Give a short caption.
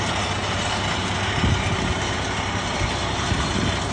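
Terberg RT382 terminal tractor's diesel engine running as the tractor drives.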